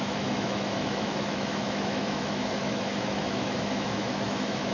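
Countertop microwave oven running mid-cycle while heating food, a steady even hum.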